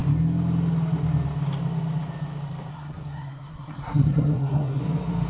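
Hyundai Veloster's non-turbo GDI four-cylinder, running with its muffler removed and a cone air filter on the intake. It catches and runs at a fast idle, is revved about four seconds in, and the revs fall again near the end.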